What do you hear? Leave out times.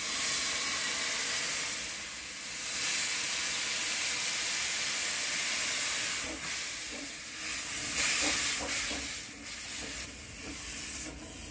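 1889 Baldwin 2 ft gauge steam locomotive hissing steadily as steam blows from its open cylinder drain cocks.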